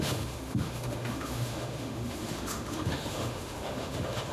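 Two thumps under a second apart as a dog steps off spiky rubber balance pods onto a rug and knocks them over, then light movement on the rug.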